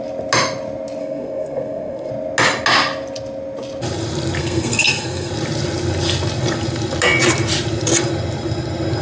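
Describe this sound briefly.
Food sizzling in a frying pan, with a utensil stirring and clicking against the pan.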